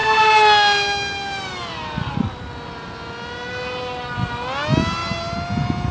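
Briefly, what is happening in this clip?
Steady high-pitched whine of a micro delta wing's tiny 8 mm electric motor spinning a direct-drive propeller.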